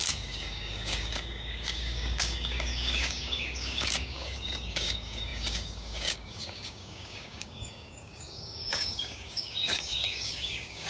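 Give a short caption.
Bushcraft knife carving curled shavings down a stick of weathered outdoor wood held upright on a stump: repeated scraping strokes at an uneven pace. Faint bird chirps can be heard in the background.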